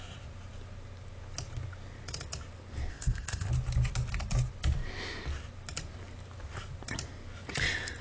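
Computer keyboard typing: scattered keystrokes, some in short runs, as a word is typed in, over a faint low hum that rises for a second or so in the middle.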